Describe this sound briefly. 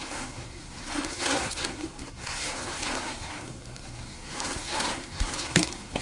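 A BMX bike ridden through flatland tricks on asphalt, with scattered sharp clicks and scuffs over a light outdoor background.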